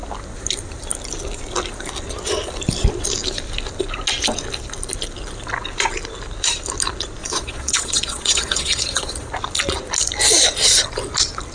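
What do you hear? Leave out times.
Close-up chewing and mouth sounds of a person eating fried chicken and rice by hand, with scattered small wet clicks and light crunches.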